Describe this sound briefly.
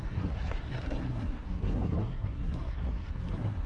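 Wind noise on a GoPro's microphone.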